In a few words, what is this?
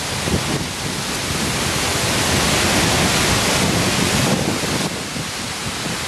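waterfall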